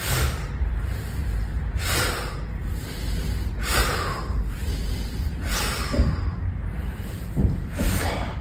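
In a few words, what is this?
breathing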